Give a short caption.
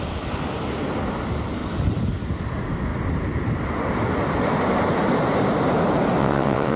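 Ocean surf washing on a beach, rising and falling in swells, with wind gusting on the microphone and a few abrupt breaks in the sound.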